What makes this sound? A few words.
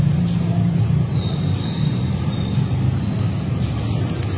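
vehicle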